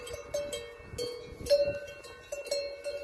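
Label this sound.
cowbell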